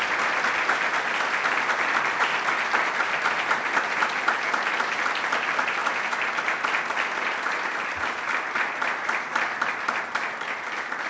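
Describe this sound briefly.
An audience applauding.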